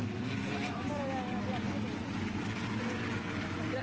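Several open-wheel dirt-track race car engines running together in a steady drone, with voices over it.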